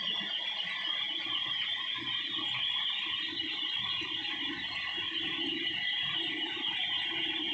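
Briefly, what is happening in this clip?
Belt-driven band sawmill running, with a loud high squealing noise from the saw.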